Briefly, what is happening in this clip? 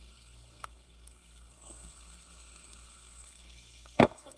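Fidget spinner spinning between the fingers.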